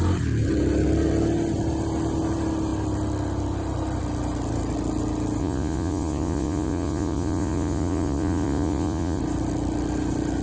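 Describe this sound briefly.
Engine of an off-road vehicle running steadily under throttle while it is ridden, with wind hissing over the microphone.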